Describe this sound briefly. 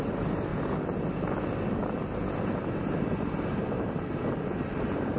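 Steady engine and road rumble of the vehicle carrying the camera as it drives along a paved road, with some wind noise on the microphone.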